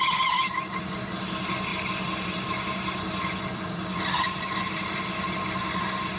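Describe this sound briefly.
Thin parting blade cutting off a brass part on a running metal lathe.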